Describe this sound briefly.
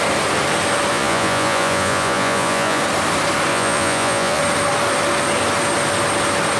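Steady rushing roar of Niagara's Horseshoe Falls, with the tour boat's engine humming a constant tone underneath.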